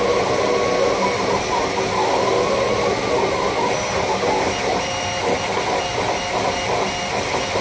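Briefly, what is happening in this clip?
Monoprice Select Plus 3D printer printing: the motors whine in shifting pitches as the print head moves back and forth, over the steady hiss of its cooling fans.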